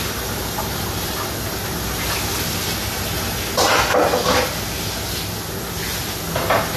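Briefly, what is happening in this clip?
Dishes and kitchenware clattering at a kitchen sink during washing up.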